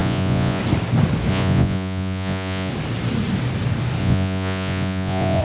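Steady low rumbling background noise with a few soft knocks. Near the end a couple of held tones begin.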